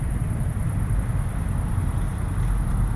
While sleeping in the yard of an abandoned farm, this is the sound of the most shrill insect I have ever heard. I tested people, it's so shrill that some persons didn't hear the constant sound of this inferno insect.
Tested : 16 k Hz !
Dr. Lutz Nevermann said me : " The insect sounds like Tettigonia viridissima ". The sound is the same (see wikipedia in english) and time of the day was good.
Clérey, France, 2 August